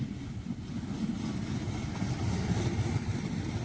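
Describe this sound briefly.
State Railway of Thailand diesel railcar train passing close by.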